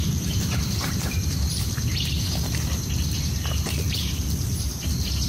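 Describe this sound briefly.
Outdoor ambience of scattered bird chirps and a steady high insect whine, with soft sounds of wet mud being packed by hand onto a bamboo frame.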